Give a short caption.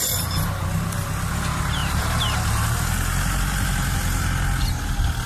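Farm tractor's diesel engine running steadily in the distance as it pulls a harrow across a field.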